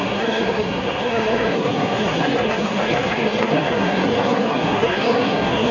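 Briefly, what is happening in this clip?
Freight train of steel coal hopper cars rolling past, wheels clattering over the rail joints with steady squealing tones.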